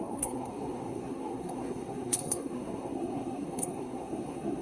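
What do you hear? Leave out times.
Steady cabin hum of an Airbus A380 taxiing on the ground, heard from inside the passenger cabin.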